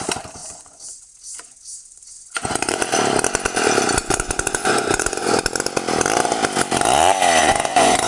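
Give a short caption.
Petrol chainsaw ripping lengthwise through a log to cut planks.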